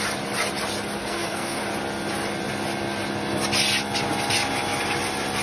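Bosch Aquatak electric pressure washer running, its motor-driven pump humming steadily under the hiss of the high-pressure water jet striking a motorcycle, with brief louder surges of spray.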